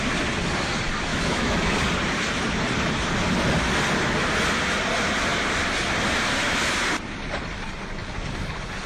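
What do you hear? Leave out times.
A multi-storey building collapsing: a continuous loud noise of falling masonry and rubble.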